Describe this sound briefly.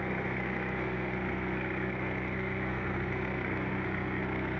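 Motorcycle engine and exhaust running at a steady cruise, under a steady rush of wind on the microphone.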